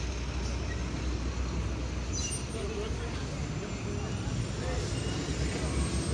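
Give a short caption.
Dense city street traffic: a steady wash of engines and road noise.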